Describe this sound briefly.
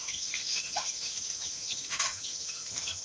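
Stuffed okra frying in hot oil with mustard seeds.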